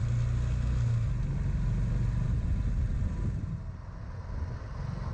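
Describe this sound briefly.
Motorcycle engine running steadily under the rider while riding, with road and wind noise.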